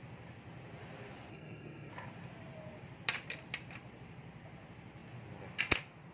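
Metal hand tools clicking and knocking against the scooter's crankshaft end and variator: three light clicks about halfway through, then two sharp, loud clacks in quick succession near the end, over a steady background hiss.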